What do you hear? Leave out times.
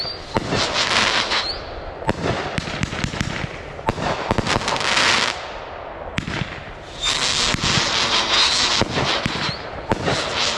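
Brothers Zodiac firework going off: a long rapid run of sharp bangs, with hissing between them and short rising tones.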